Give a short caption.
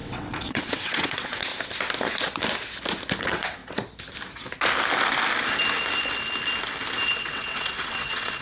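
Whole coffee beans clattering as they are poured out.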